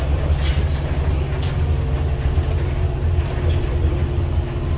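Irisbus Citelis 12 city bus with its Iveco Cursor 8 straight-six diesel running under way, a steady low drone heard from inside the passenger cabin, with a couple of faint clicks early on.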